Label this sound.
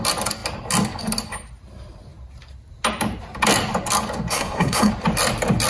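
ratchet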